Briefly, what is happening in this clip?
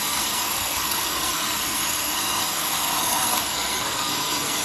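Band sawmill running, its blade cutting steadily along a large teak beam.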